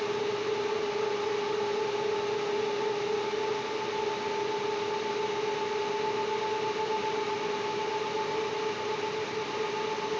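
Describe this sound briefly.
Electrical switchgear and control-cabinet equipment running with a steady, loud hum and a constant mid-pitched whine, its level unchanging throughout.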